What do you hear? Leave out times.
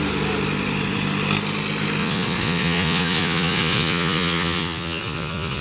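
Diesel tractor engines running hard under load as they haul a tractor stuck deep in mud on a tow chain.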